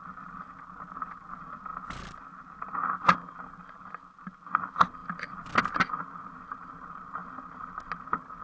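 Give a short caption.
Mountain bike ridden over a muddy, rutted dirt track: a steady muffled rolling and rushing noise.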